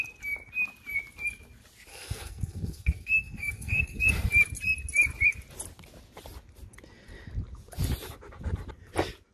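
A dog whining in short, high squeaks, about three a second, in two runs, while dogs jostle for treats, with thumps and rustling from handling close to the microphone and a loud knock near the end.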